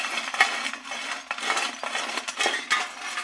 Trashy Broken Metal
Broken pottery moving around in a large aluminum brewing pot.
broken, chains, clang, clattering, creepy, glass, halloween, iron, metal, metallic, moving, pot, pottery, rattle, rattling, rumbling, shake, shaked, shaking, smashed